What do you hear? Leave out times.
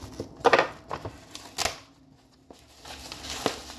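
Cardboard shipping box being opened by hand and bubble wrap handled and pulled out: irregular crackling, crinkling and rubbing, with a few sharper cracks.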